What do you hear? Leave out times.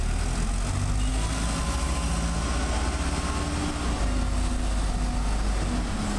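Diesel engine of a large Taylor forklift running as it backs up and turns, its engine note rising and falling.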